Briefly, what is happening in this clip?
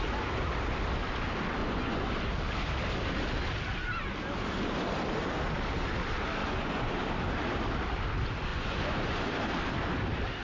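Sea waves washing onto a sandy beach, with wind noise on the microphone.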